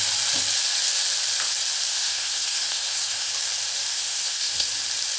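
Chopped onions frying in oil in a saucepan, already browned, with a steady sizzle and a silicone spatula stirring them now and then.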